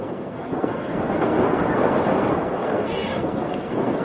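Wind rushing over the microphone. About three seconds in, a short high-pitched shout from a distant voice.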